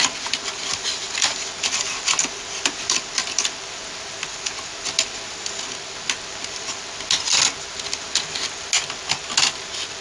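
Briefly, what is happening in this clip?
Irregular small clicks and taps of a laptop hard drive being worked into its bay and pushed into place, its case knocking against the laptop's frame.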